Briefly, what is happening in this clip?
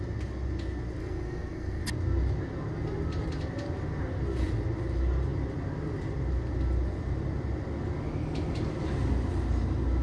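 Inside a Volvo B12BLE bus under way: its rear-mounted six-cylinder diesel engine running, the pitch of its rumble shifting up and down as the bus accelerates and eases off, with road noise.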